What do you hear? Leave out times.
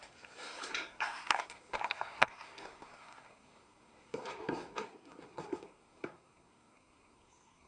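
Handling noise as a handheld camcorder is picked up and carried.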